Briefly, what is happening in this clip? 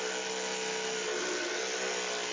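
Handheld electric saw with a long reciprocating blade running steadily as it cuts through the white hull float of a homemade pedal boat: a steady motor whine over the noise of the blade sawing.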